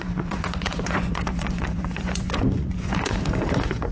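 Metallized foil shielding bag crinkling and crackling as its zip seal is pressed shut and the bag is handled, a rapid irregular run of sharp clicks and rustles.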